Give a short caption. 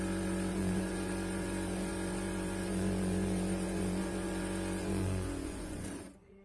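Jack industrial sewing machine running at high speed as it stitches and gathers a strip of striped fabric.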